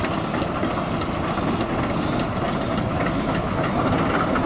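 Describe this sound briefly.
Shay geared steam locomotive working up the track, its exhaust chuffing in a quick, even beat over the clatter of its running gear and steam hiss. It grows steadily louder as it approaches and draws alongside.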